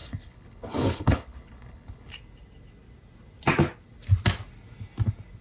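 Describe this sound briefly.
Hands handling a paper planner page and washi tape on a desk: a few short paper rustles and light taps.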